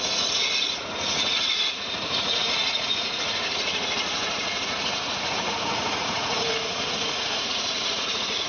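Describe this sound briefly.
Homemade circular saw bench ripping lengthwise through a teak log, a steady, continuous cutting noise with a few brief dips where the feed eases.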